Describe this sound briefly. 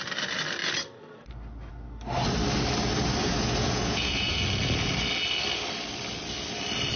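A bandsaw cutting through quarter-inch-wall steel angle.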